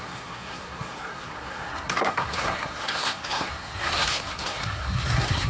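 Leafy greens being swished and lifted in a metal bowl of water: irregular splashes and drips begin about one and a half seconds in.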